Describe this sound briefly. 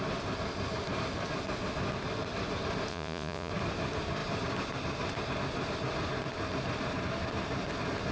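Geared steam locomotive working toward the listener with rapid, continuous exhaust chuffs and steam hiss, growing steadily louder as it approaches.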